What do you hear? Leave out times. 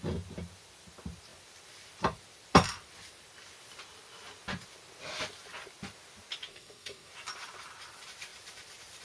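Scattered clicks, taps and knocks of metal gearbox parts being handled and a cast cover plate being fitted into a gearbox bellhousing.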